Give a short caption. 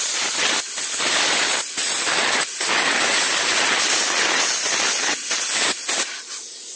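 Cheap plasma cutter cutting through a steel car frame rail: a loud, steady hiss of the arc and air with irregular crackling.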